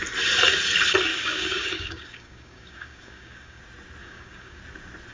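Bathroom tap water running over a straight razor blade into the sink, shut off a little over one and a half seconds in.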